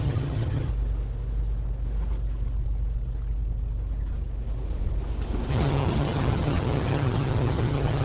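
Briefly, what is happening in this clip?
Wind buffeting the microphone over the wash of sea waves breaking on the rocks of a breakwater.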